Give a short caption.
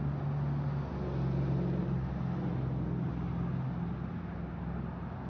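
A city bus's diesel engine runs loudly, its pitch shifting.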